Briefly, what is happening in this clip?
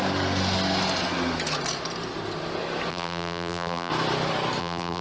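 A motor vehicle goes by.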